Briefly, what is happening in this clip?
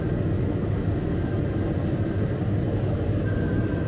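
Steady low drone of running bakery machinery.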